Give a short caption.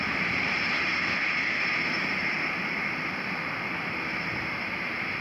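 Cessna 510 Citation Mustang's twin Pratt & Whitney PW615F turbofans running at taxi power as the jet rolls away.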